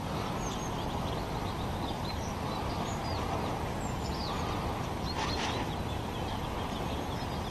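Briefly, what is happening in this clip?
Lakeside morning ambience.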